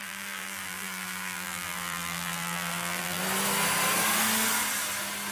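1975 John Deere JDX 340 snowmobile's two-stroke engine running steadily as the sled approaches, passes close by and pulls away: loudest about three and a half to four and a half seconds in, then fading, with a hiss from the track and snow that is strongest as it goes past.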